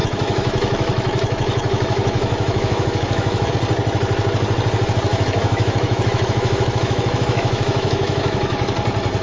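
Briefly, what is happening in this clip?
Motorcycle engine running steadily while under way on a rough hill track.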